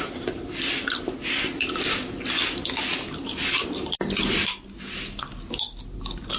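Chewing gum close to the microphone: irregular wet smacks and clicks, a few a second, over a faint steady hum that stops at a cut about three and a half seconds in.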